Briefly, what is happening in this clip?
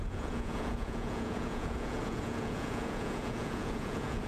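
Diesel engine of a 2002 International 4900 digger derrick truck running steadily at constant speed, driving the Terex Telelect Commander 6000's hydraulics as the boom is raised, retracted and lowered.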